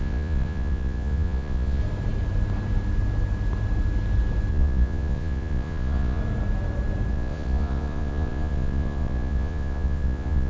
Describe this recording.
in der kraftzentrale auf dem duisburger zechengelände, riesige, leere industriehalle, zwei arbeiter beschäftigen sich mit einem 70er jahre fahrzeug, das brummen der hmi lampen, schritte, soundmap nrw, social ambiences/ listen to the people - in & outdoor nearfield recordings